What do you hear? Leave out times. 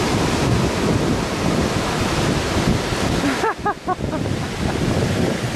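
Ocean surf breaking on a beach, with wind buffeting the microphone.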